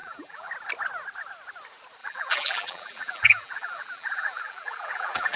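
Flock of sandgrouse calling at a waterhole: a dense, continuous chatter of short falling chirps that grows busier toward the end. A brief soft thump comes just after three seconds in.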